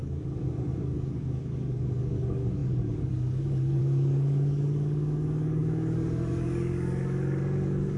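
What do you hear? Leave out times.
Cammed 6.2-litre LS3 V8 of a 2011 Chevrolet Camaro SS, heard from inside the cabin as the car accelerates.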